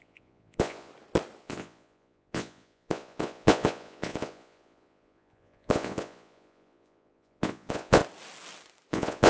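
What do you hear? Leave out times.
Aerial firework shells bursting in a professional display.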